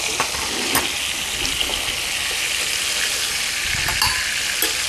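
Fish frying in hot oil in a cast-iron skillet: a steady sizzle. A few sharp clicks sound over it, the loudest about four seconds in.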